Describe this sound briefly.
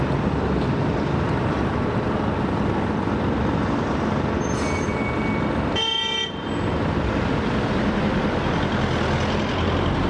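Steady city street traffic as trolleybuses and cars pass close by.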